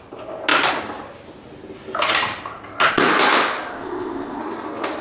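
Balls rolling and knocking down the wooden ramps of a homemade chain-reaction machine, then a balloon bursting with a sharp pop about three seconds in as a needle on a turning wheel pierces it. A steady rattling goes on after the pop.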